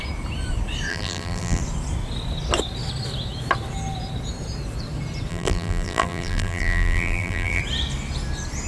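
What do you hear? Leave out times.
Birds chirping over a steady low outdoor rumble, broken by a few sharp knocks of a bell pepper and knife on a wooden cutting board.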